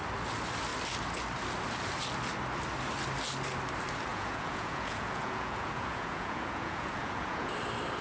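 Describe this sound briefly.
Steady rumble of city traffic.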